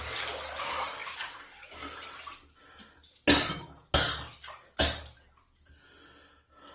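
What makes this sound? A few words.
bathtub splash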